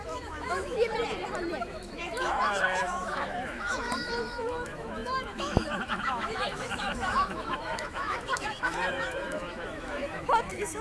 Nuit de Walpurgis, tous autour du feu.
30 April 2013, ~22:00